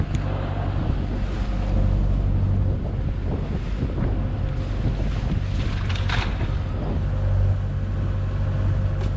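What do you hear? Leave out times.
A fishing boat's engine running steadily as a low, even hum, with wind blowing on the microphone.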